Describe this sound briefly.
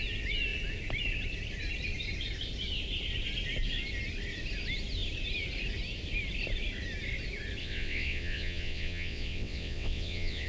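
A chorus of many small songbirds, with dense overlapping chirps and trills throughout, over a steady low background noise.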